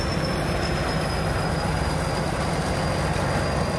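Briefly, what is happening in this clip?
Rice combine harvester running steadily, a high whine drifting slightly in pitch over its engine noise, as its unloading auger pipes threshed rice into a grain truck.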